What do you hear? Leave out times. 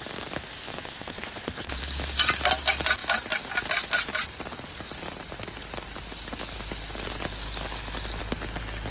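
Vegetables and shrimp sizzling in a camping frying pan while a metal spatula stirs and scrapes against the pan.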